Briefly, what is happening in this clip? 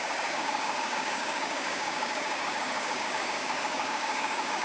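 GX CS4 portable high-pressure PCP air compressor running steadily, a constant hum with a steady whine near 1 kHz. It is working against close to 150 bar in the line and filter, just before air starts flowing into the rifle's bottle.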